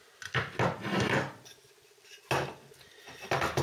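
Metal speedometer cases being handled on a wooden table, giving clinks, knocks and scrapes in three short clusters. The sharpest knock comes about two and a half seconds in.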